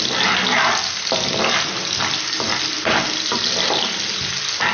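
Sliced onions and cumin seeds sizzling in hot oil in a non-stick frying pan, at the start of being lightly browned. A slotted spatula stirs them in repeated scraping strokes, with a few sharp taps against the pan.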